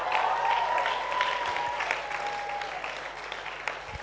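Audience applauding the graduates, a dense patter of hand claps that dies down near the end. A long high note carries over the clapping through the first three seconds.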